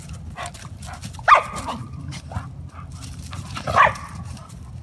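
A dog barking twice, two short loud barks: one about one and a half seconds in, the other near four seconds.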